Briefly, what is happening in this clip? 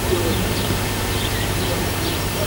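Birds chirping faintly in many short, quick calls over a steady low hum.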